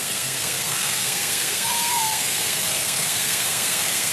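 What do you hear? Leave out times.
Fountain jets splashing: a steady, dense hiss of falling water.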